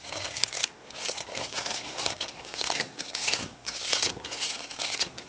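Aluminium foil being crinkled and rolled up by hand around a baked apple, a run of irregular crackles.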